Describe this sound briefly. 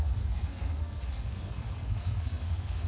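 Water running over freshly pulled carrots as they are rinsed: a steady hiss over a low rumble.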